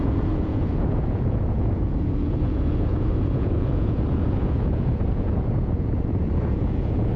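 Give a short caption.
Motorcycle riding on a road: the engine runs under steady wind and road noise as the bike pulls away from a crawl and picks up speed.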